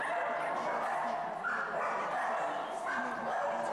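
Dog barking and yipping almost without pause, in a run of high-pitched calls that starts suddenly.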